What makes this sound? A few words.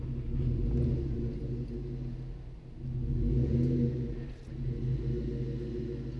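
car engine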